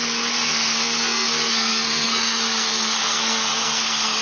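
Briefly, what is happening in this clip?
Turbocharged diesel engine of a green John Deere super/pro stock pulling tractor at full throttle under load, with a high turbo whine over the engine.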